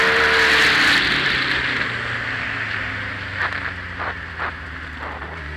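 Motorcycle ride heard from the bike: wind rushing over the microphone fades about a second in as the bike slows, leaving the engine running at low revs with a steady note. A few light knocks come in the middle.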